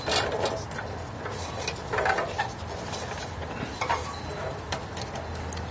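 Fingers tightening a nut inside a metal-and-glass outdoor wall lantern: short clusters of light scrapes and clinks against the fixture's frame and glass panels, coming in four or five bursts.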